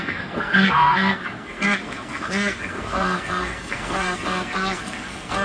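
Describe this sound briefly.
Domestic geese calling.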